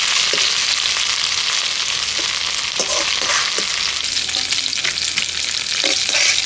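Small shrimp sizzling in hot mustard oil in a kadai, a steady hiss, with a metal ladle scraping and knocking a few times as they are scooped out.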